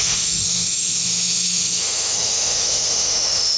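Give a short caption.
Angle grinder with a cut-off disc: a click.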